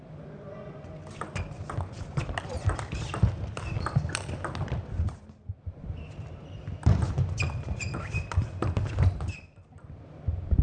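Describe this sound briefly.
Table tennis ball clicking off rackets and table in several quick doubles rallies, with a few louder hits. Voices and a stretch of clapping come between points.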